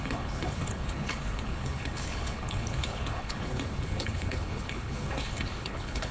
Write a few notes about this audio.
rainwater from a down pipe, the city, the country & me: june 1, 2012, 99 facets of rain